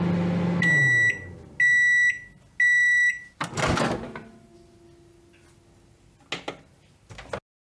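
Microwave oven finishing a cycle: the running hum winds down, three high beeps about a second apart signal the end of cooking, then the door clunks open, followed by two small clicks.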